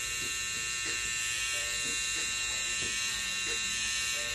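Babyliss Pro Gold FX hair trimmer running with a steady high-pitched buzz as its blade edges the hairline at the temple.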